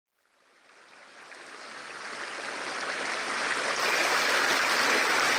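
Shallow stream running over stones and through plants, a steady rush of water that fades in from silence about a second in and grows steadily louder.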